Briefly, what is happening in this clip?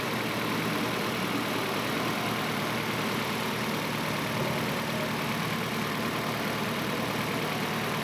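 2006 Nissan Altima's four-cylinder engine idling steadily while misfiring: cylinder number four is dead, so it runs on three cylinders.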